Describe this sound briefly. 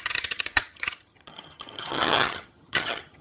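Clear plastic blister tray crinkling and crackling in bursts as it is handled and flexed, among many sharp clicks of small plastic Z-Crystal pieces being popped out and set down on a table.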